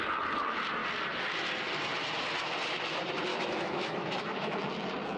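Saab 105OE jet trainer's twin General Electric J85 turbojets, a loud, steady jet noise as the aircraft banks through its aerobatic display and draws away.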